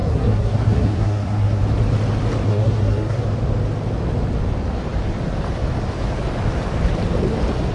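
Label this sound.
motorboat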